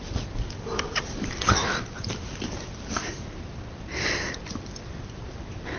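Groenendael dog sniffing close to the microphone: a few short, hissy sniffs spread through, after two sharp clicks at the start.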